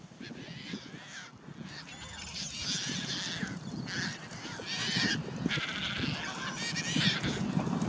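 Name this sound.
tern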